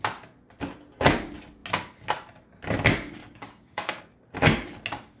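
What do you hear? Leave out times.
Border Maker punch cartridge pressed down again and again through yellow cardstock.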